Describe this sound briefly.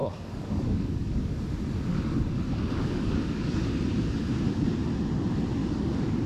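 Wind buffeting the microphone, heavy and steady, over surf breaking and washing up on a sandy beach.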